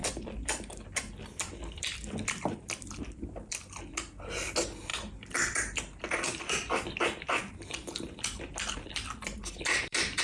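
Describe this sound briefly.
A person chewing curried meat and fish in thick sauce with the mouth open, with wet smacking and many sharp mouth clicks.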